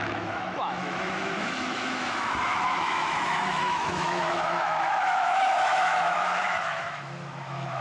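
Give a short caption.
Cars lapping a race circuit, their engines revving up and down in pitch through the corners with some tyre squeal.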